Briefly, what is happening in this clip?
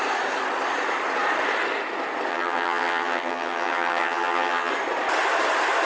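Freight train of open-top wagons passing close by, a steady loud noise of its wheels running on the rails.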